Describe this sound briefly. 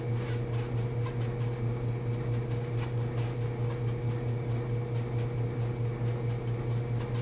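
A steady mechanical hum with a low drone, unchanging throughout, with faint scattered clicks.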